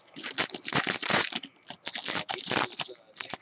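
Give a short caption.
Foil wrapper of a trading-card pack being torn open and crinkled in the hands.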